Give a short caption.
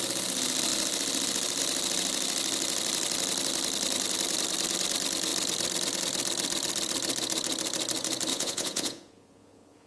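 LEGO Technic pneumatic V4 engine running on compressed air: a loud hiss of exhausting air with rapid valve and piston clatter.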